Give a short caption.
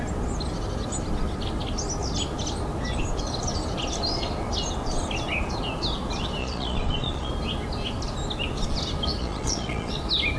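Small songbirds chirping and singing in quick, high notes over a steady low background noise.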